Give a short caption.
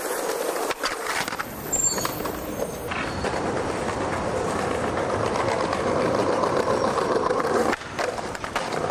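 Skateboard wheels rolling steadily over a concrete sidewalk, with a few sharp knocks along the way.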